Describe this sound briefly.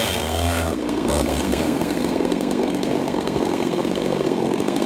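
Stihl MS880 and MS660 chainsaws at either end of a double-ended chainsaw mill, running flat out as they rip through a large oak log. The engine pitch sags under load and recovers a few times.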